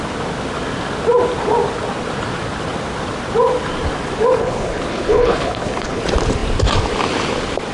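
A dog whining in five short, low-pitched calls, then clicks and scraping near the end as a plastic ball-thrower scoops a tennis ball out of the grass.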